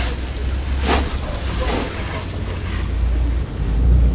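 Fire hose spraying water onto a burnt-out minibus: hissing in short bursts about a second apart, over a steady low rumble.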